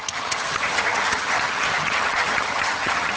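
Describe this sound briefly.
Audience applauding, starting at once, holding steady.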